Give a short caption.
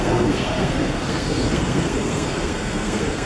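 Steady room hum from wall fans and air conditioning, with faint murmured voices and shuffling as people stand.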